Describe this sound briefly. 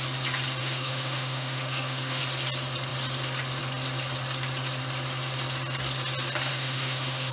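Hot oil sizzling in a frying pan on an old stove: a steady hiss that eases slightly over time, over a steady low hum.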